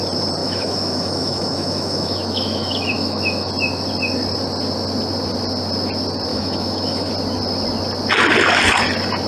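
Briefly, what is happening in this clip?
Steady high-pitched insect chorus, with scattered short bird chirps in the first part.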